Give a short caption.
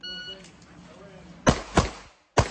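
Pistol shots fired in quick pairs and short strings, each a sharp crack, in a series of bursts broken by brief pauses.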